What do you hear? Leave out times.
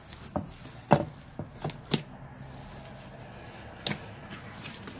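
Slime being kneaded and folded by hand, squishing, with scattered sharp pops and clicks at irregular intervals.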